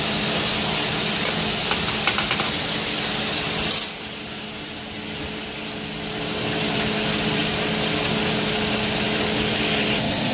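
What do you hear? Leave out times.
Steady sizzling hiss of food frying in hot oil on a stovetop.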